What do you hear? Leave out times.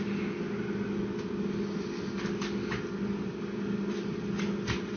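Burpees on an exercise mat.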